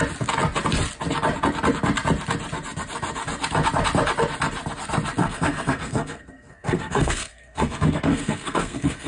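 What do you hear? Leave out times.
Fingernails scratching and scraping a dried blue coating off a printed board in quick, continuous strokes, stopping briefly a few times.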